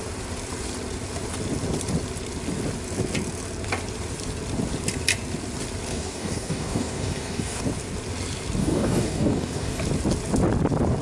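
Wind buffeting the microphone of a bicycle-mounted action camera while riding: a steady low rumble that swells louder about eight and a half seconds in and again near the end, with a few faint clicks.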